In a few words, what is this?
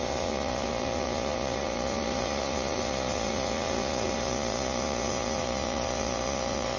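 airbrush compressor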